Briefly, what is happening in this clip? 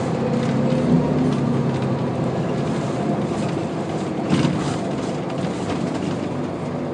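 Scania L94UB bus diesel engine heard from inside the passenger saloon, pulling and accelerating, its pitch climbing, holding and dropping back several times as the ZF automatic gearbox changes gear. Road rumble throughout, with a few sharp knocks and rattles from the body.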